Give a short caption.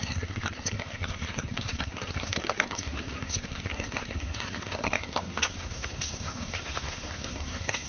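Rain falling on a wet street and path: a steady hiss with many small irregular drop clicks over a low rumble.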